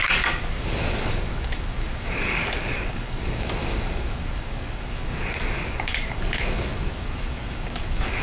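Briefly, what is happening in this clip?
Typing on a computer keyboard.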